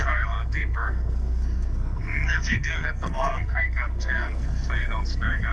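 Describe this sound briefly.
Steady low rumble of the sportfishing boat's engine running.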